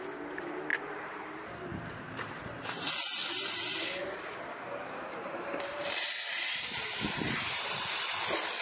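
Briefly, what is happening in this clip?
Aerosol can of WD-40 Specialist silicone spray hissing in several bursts through its straw into a car door's rubber window-glass channel, lubricating a slow power window.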